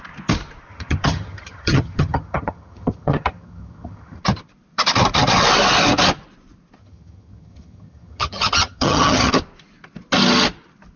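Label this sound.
nail pulling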